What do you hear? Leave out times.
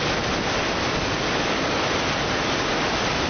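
Hurricane wind blowing hard through the trees, a loud, steady rush of noise.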